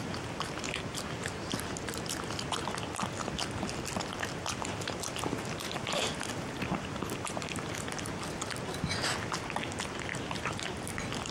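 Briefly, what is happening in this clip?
Small dog licking and smacking sticky peanut butter from a ceramic bowl: a continuous run of irregular wet clicks from tongue and jaws, with a few sharper ones.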